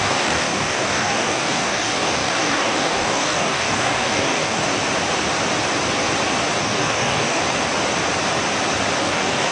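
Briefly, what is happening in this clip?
Waterfall pouring into a pool: a steady, unbroken rush of water.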